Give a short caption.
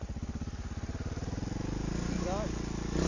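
Trials motorcycle engine working up a steep trail.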